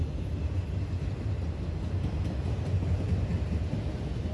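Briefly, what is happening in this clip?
Freight train of autorack cars rolling past: a continuous low rumble of steel wheels on the rails, slowly growing louder.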